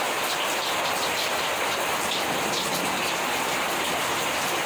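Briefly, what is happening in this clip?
Steady rain falling, with scattered sharp drop ticks.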